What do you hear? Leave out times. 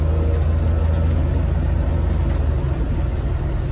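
Volvo B7TL double-decker bus's six-cylinder diesel engine heard from inside the passenger saloon, running under load as the bus drives.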